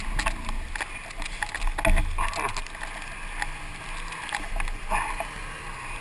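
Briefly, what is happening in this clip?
Snowmobile stuck nose-deep in powder, its engine idling low under scraping and crunching of snow being cleared by hand.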